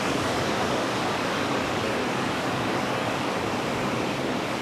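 Whitewater rapid rushing: a steady, even noise of churning river water.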